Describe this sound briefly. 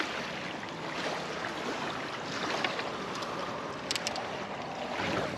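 Steady rushing noise of wind on the microphone and water at the shoreline.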